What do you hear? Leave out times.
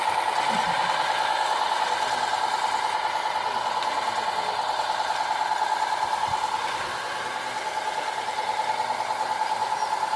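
A 16mm-scale model diesel locomotive running on a garden railway with a steady, engine-like mid-pitched hum and a fast, even pulse. The hum fades somewhat as the train pulls away.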